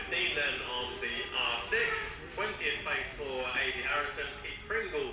Jacksons Ln, Scarborough, UK - gold cup 2022 ... 600cc qualifying
the steve henshaw gold cup 2022 ... 600cc qualifying group 1 ...group two ... dpa 4060s on t-bar on tripod to zoom h5 ...
16 September 2022